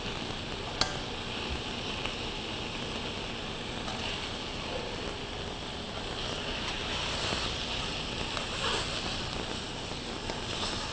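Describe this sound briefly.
Tofu cubes sizzling as they pan-fry in a caramelized sauce, a steady hiss that swells now and then, with a few light clicks.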